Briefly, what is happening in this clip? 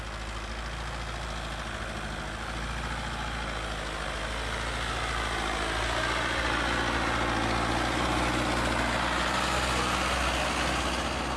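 Mahindra 605 DI Arjun Novo diesel tractor engine running under load as it drags a weighted tine harrow through loose soil.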